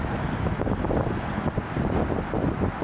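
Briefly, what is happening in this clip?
Building demolition by a Link-Belt LS-518 crawler crane working a clamshell bucket: a diesel engine running steadily under a din of irregular crashes and clatters as concrete is knocked loose.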